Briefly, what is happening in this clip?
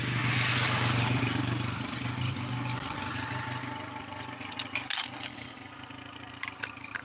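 A motor vehicle's engine running nearby.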